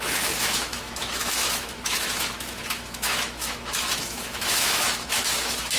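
Thick plastic sheeting crinkling and crackling in a string of bursts as it is handled and pressed flat around a mattress.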